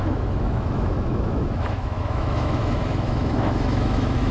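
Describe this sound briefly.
Honda CB 250F Twister's single-cylinder four-stroke engine running steadily as the motorcycle rides along.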